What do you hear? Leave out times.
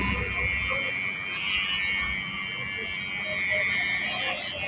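Cordless electric hair trimmer buzzing steadily as it clips short hair around the ear on a closely shaved head.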